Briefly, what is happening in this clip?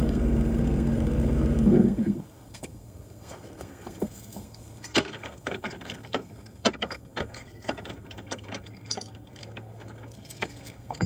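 Sea-Doo jet ski engine running at low speed.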